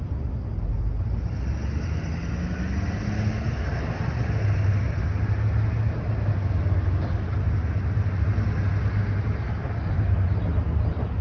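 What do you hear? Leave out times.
Distant diesel locomotive engine running with a steady low rumble.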